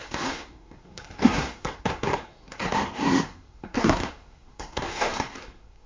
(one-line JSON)
{"title": "St. Gallen (CH), creaking wooden floor, inside", "description": "recorded june 8, 2008. - project: \"hasenbrot - a private sound diary\"", "latitude": "47.43", "longitude": "9.39", "altitude": "669", "timezone": "GMT+1"}